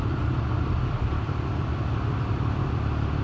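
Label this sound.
motor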